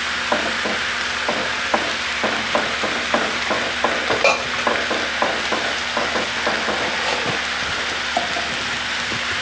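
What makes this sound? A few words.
stirring spoon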